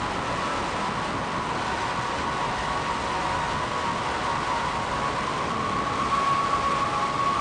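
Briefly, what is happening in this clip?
Soundtrack of tornado footage playing back.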